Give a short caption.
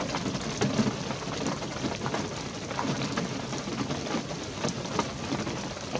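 Light rain falling steadily in a pine forest, a dense, even patter of many small drops.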